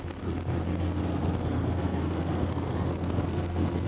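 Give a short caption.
Ford Transit 170 hp van at speed, heard from inside the cab: a steady low engine drone mixed with road and wind noise.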